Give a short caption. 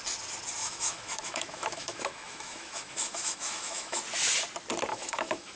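Handling noise.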